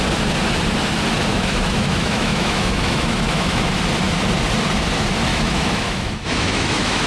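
A waterfall pouring through a hole in a rock ledge and splashing into a plunge pool, making a steady rushing sound. It drops out for a moment about six seconds in.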